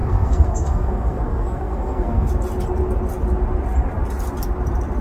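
Steady low background rumble with scattered faint, short high ticks, mostly in the second half.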